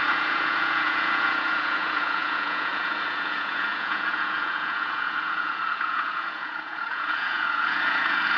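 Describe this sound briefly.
Motorcycle engine running at road speed under steady wind rush on the microphone.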